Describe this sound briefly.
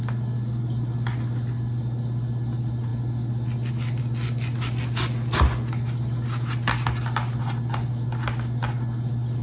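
Irregular knocks and clicks of a knife and kitchen utensils on a cutting surface while cutting mango.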